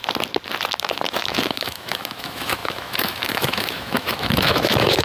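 Crunchy biscuits being chewed: a dense run of crackling crunches, louder and fuller near the end.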